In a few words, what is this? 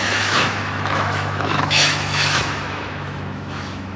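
ice skates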